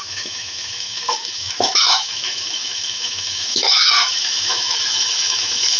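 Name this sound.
frying pan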